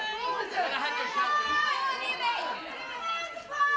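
Several voices calling and shouting across a sports pitch during play, overlapping one another with no clear words.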